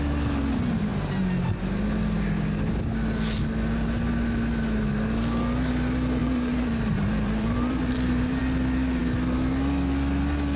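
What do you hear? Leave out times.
Snowmobile engine running under way.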